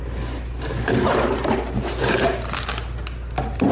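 Cardboard box being torn open along its tear strip and handled, with several short rustling, scraping noises and a sharp knock near the end.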